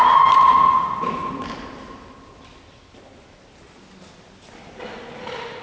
The performance, that involves the audience, were attended by 72 people. You hear parts of them shouting and humming.
Sofia, Bulgaria, 4 April 2011, 20:44